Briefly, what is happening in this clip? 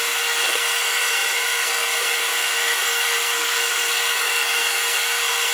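Steady air hiss from a gravity-feed spray gun spraying lacquer clear coat, over a constant hum.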